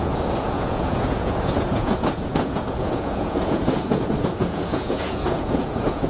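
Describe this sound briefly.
Vitória–Minas Railway passenger train running along the line, heard from an open carriage window: a steady rolling rumble with irregular clicks and clatter of the wheels over the track.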